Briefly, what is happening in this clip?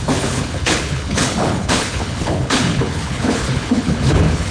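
Hairless guinea pigs (skinny pigs) eating freshly cut elephant grass on a wire cage floor: irregular sharp crunches and rustles as the stalks and leaves are bitten and pulled, coming in runs with short pauses between them.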